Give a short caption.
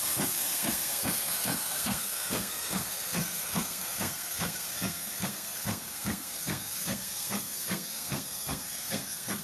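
Steam locomotive pulling away.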